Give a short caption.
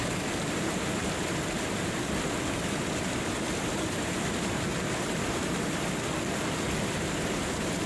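Waterfall: a steady, unchanging rush of falling water.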